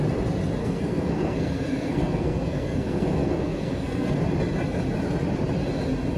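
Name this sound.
freight train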